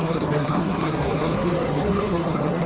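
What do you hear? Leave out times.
Volvo B11R coach's rear-mounted 11-litre six-cylinder diesel engine idling with a steady low hum.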